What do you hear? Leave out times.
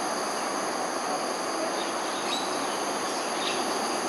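A steady high-pitched insect chorus over an even outdoor hiss.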